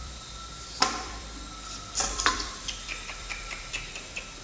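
A knife and pineapple pieces clicking against a stainless-steel tray: one sharp click about a second in, a louder clatter a little later, then a run of light ticks.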